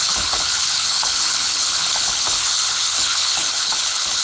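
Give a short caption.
Pork, onions and tomatoes sizzling steadily in a frying pan while a wooden spatula stirs them, with scattered light clicks and scrapes.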